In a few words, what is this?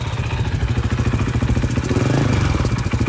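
motorcycle engine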